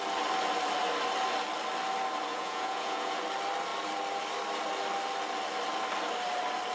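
Electric stand mixer running at speed, its wire whisk beating a thick butter, egg and flour cookie dough in a steel bowl. The motor gives a steady whine that stops suddenly near the end.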